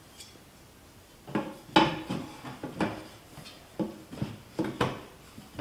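Plastic switch wall plate clicking and clattering against the light switches and wall as it is fitted and pressed into place: about a dozen uneven clicks and knocks, the loudest about one and a half seconds in.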